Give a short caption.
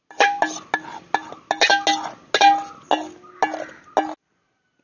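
Metal utensil knocking and clinking against a metal bowl, the bowl ringing after each strike.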